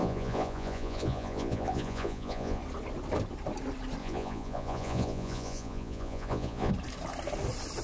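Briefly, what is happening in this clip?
Steady wind and water noise around a small open fishing boat in rain, with frequent small clicks and knocks.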